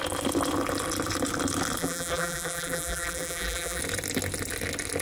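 Hot water poured from an electric kettle in a thin, steady stream into a mug over a tea bag, the mug filling.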